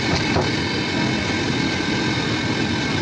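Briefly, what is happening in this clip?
Steady roadside background noise.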